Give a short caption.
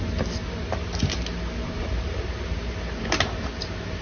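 Light clicks and clatters as a switching power supply's circuit board, with its metal heatsink, is handled and turned over.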